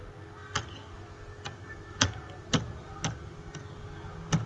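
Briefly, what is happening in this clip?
About seven sharp, irregularly spaced clicks from working a computer during a slide change, over a faint steady hum.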